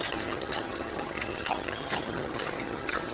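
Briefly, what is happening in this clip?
Close-up chewing and lip-smacking of a person eating mutton curry and rice with her fingers, with many sharp wet mouth clicks at irregular intervals.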